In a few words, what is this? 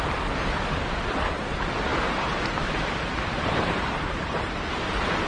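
waves and wind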